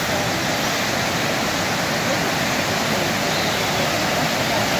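Steady, even rush of flowing water from the outflow of Giant Springs.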